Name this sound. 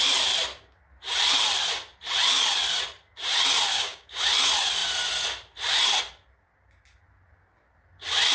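impact wrench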